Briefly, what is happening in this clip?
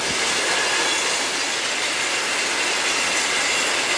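Freight train wagons rolling past close by: a steady rolling rumble and rattle of steel wheels on the rails.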